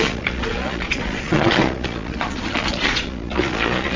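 Cardboard pizza box and slices being handled, with scattered soft rustles and clicks and one louder thump about one and a half seconds in as the box goes down on the counter.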